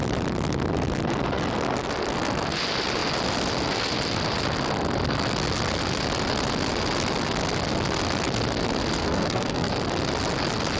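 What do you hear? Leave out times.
Apollo Monsoon weight-shift trike's engine and pusher propeller running steadily in flight, with heavy wind rush on the microphone in the open seat.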